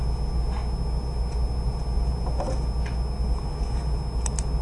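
Steady low room hum with a few faint clicks scattered through it.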